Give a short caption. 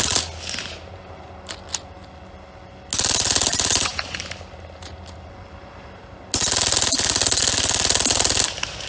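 Full-auto .22LR machine gun firing tracer rounds in three long bursts of very rapid shots.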